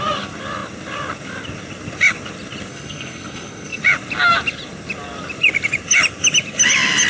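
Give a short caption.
A flock of gulls calling: harsh, loud cries in irregular bursts over scattered shorter calls.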